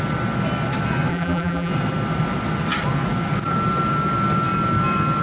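Steady cabin noise of a parked airliner, heard inside the cabin: the air-conditioning runs as a low rushing hum with a steady high whine that grows stronger about halfway through, and there are a couple of faint clicks.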